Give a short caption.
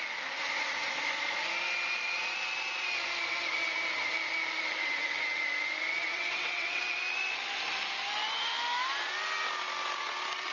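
Oregon corded electric chainsaw with a freshly sharpened chain cutting through a log.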